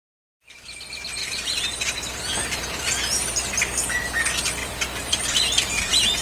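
Many small birds chirping and twittering together, fading in about half a second in out of complete silence, with a faint steady low hum beneath.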